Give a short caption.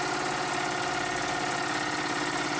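Mamod-based horizontally opposed live-steam model engine running fast and steady, a continuous mechanical hum with steam hiss.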